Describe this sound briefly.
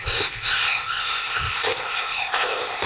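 Hand-operated lever-and-chain fence wire stretcher being worked to tension fence wire: chain links rattling and metal clinking, with several sharp clicks.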